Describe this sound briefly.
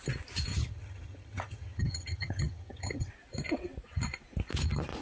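English Bulldog puppy eating dry kibble from a bowl: faint, irregular crunching and chewing.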